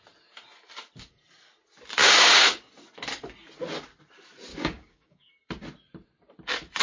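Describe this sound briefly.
Hard plastic parts of a cat exercise wheel being pried and worked apart by hand: faint clicks and knocks.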